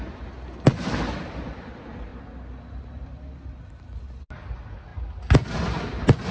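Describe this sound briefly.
Aerial firework shells bursting overhead.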